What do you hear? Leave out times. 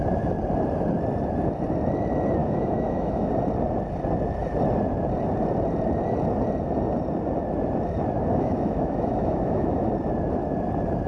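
Triumph Tiger 800's three-cylinder engine running steadily as the motorcycle rides a rough dirt track, over a dense steady rumble.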